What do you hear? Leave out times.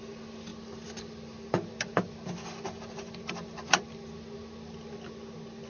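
Small electric motor of a homemade armature lathe humming steadily.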